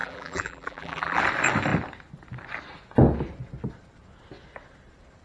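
Handling noises of engine parts: rustling and light clicks, then one sharp knock a little over two and a half seconds in.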